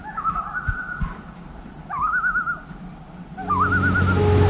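Common loons giving their wavering tremolo call, three quavering phrases each opening with a short rising note. A low steady hum comes in near the end.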